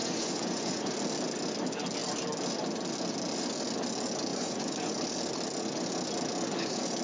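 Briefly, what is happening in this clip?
Steady rumble of a sportfishing boat's engines under way, with wind and water noise on deck.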